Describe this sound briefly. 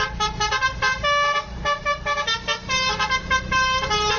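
Multi-note 'basuri' telolet horn on a tour bus, playing a tune note after note.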